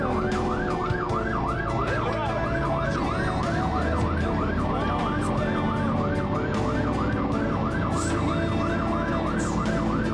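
Fire engine's siren on a fast yelp, a rising-and-falling wail repeating about three times a second, heard from inside the truck's cab over a low rumble of engine and road noise.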